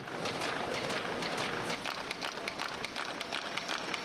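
MBO buckle-plate paper folding machine running: a steady mechanical noise with rapid, evenly spaced clicks as sheets are fed and folded.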